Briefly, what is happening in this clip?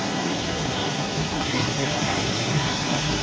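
Steady roar of floodwater pouring through the open crest gates of a large dam spillway and crashing into the plunge pool below.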